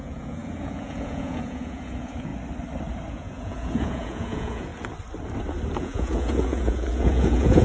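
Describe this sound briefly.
Suzuki Jimny JB74's 1.5-litre four-cylinder engine running at low revs as the 4x4 crawls over a rocky track, with a heavy low rumble and tyres crunching and knocking over stones.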